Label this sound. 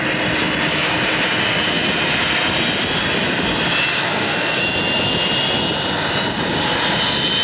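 jet engine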